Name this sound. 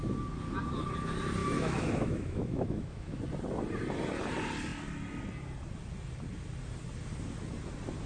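vehicle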